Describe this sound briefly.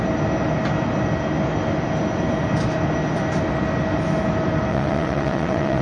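Trenitalia double-deck electric train standing at a station platform, its onboard equipment giving a steady hum with a constant mid-pitched tone. A few faint ticks can be heard.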